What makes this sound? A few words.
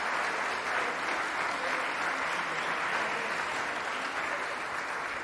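applause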